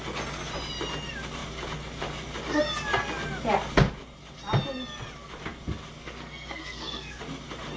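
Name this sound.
cat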